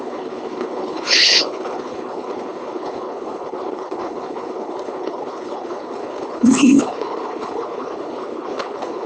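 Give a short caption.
Steady hum of a semi-truck idling, heard from inside the cab.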